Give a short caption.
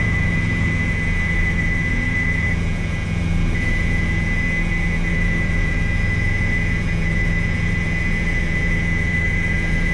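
Helicopter heard from inside the cabin as it lifts off and climbs.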